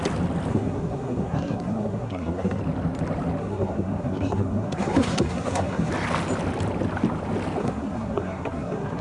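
A boat's engine running steadily while under way, with wind on the microphone. A couple of brief knocks come about five seconds in.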